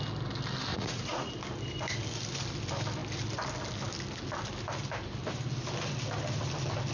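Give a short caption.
Thin disposable plastic gloves crinkling and wet, perm-solution-soaked hair squishing close to the microphone as hair is wound onto perm rods, with scattered sharp clicks over a steady low hum.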